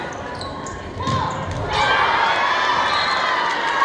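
Indoor volleyball rally: the ball is struck sharply several times in the first couple of seconds over the noise of a gym crowd. The crowd's voices grow louder about halfway through.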